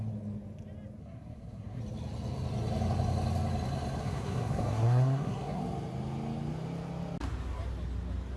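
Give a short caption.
Car engines revving hard and accelerating away one after another, each rev a sharp rise in pitch, with a cluster of rapid revs early on and single blips later, over steady engine rumble.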